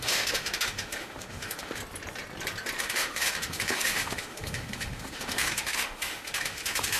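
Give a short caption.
Mountain bike rattling and clattering down a rocky dirt trail: tyres crunching over stones and gravel, with many irregular metallic clicks and knocks from the bike over a constant rumble.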